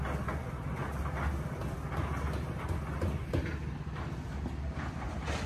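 One-bagger concrete mixer's engine running steadily, a low drone, with scattered knocks and clatter over it.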